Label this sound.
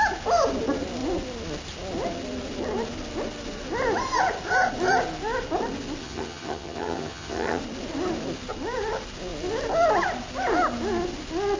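puppy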